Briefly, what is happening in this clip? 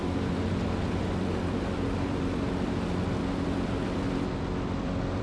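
Zenith CH 750 Cruzer's engine and propeller running steadily at full climb power just after takeoff, one even drone with a constant pitch, heard from inside the cockpit.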